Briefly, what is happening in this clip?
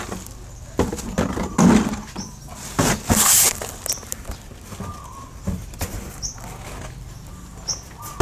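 A man eating with his fingers close to the microphone: irregular smacking, chewing and clicks as food is handled and eaten.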